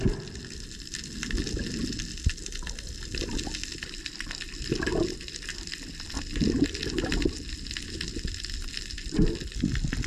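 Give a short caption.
Underwater water noise picked up by a diver's camera.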